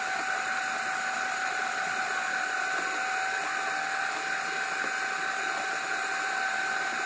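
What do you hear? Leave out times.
Electric hand mixer running at a constant speed, its beaters whisking a liquid batter in a plastic jug: a steady motor whine over a whirring hiss.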